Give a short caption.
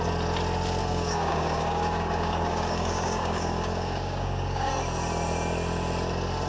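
Takeuchi TB014 mini digger's diesel engine running steadily under load while the arm and bucket work, with a whine from the hydraulics that shifts in pitch as the controls move.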